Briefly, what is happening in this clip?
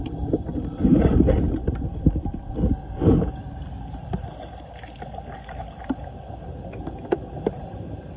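Floodwater swirling and gurgling as it drains down a street storm drain in a whirlpool.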